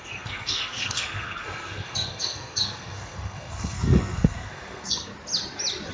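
Small birds chirping: short, high, downward-sliding chirps in several quick groups. A loud low thump about four seconds in, over a steady low rumble.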